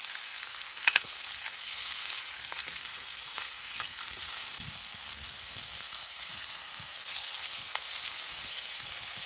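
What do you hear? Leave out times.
Oil sizzling steadily in a large black pan of tomato slices and vegetable strips frying over a wood fire.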